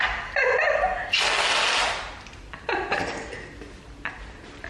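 Women laughing, with short bits of voice. About one and a half seconds in comes a loud breathy hiss lasting under a second.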